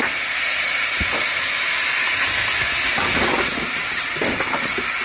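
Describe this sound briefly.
Pneumatic pick-and-place machine for die-cut tape running, with a steady high hiss and irregular mechanical clicks and knocks as its actuators and slides move.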